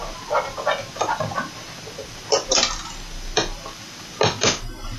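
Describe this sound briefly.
Irregular light clicks and taps of fingers and a small screwdriver working screws and plastic on the underside of an HP Pavilion dv6 laptop, with a few sharper clicks.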